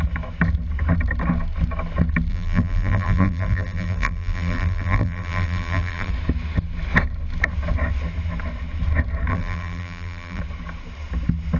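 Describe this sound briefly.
Whitewater of a shallow, rocky rapid rushing around an oar-rowed raft, with a heavy low rumble that swells and eases. Frequent sharp knocks and clicks run through it.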